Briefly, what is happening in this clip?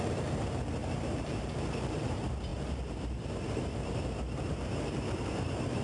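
Container wagons of a departing freight train rolling past: a steady rumble of steel wheels on the rails.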